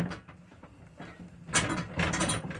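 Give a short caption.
Irregular mechanical rattling and clanking of metal parts.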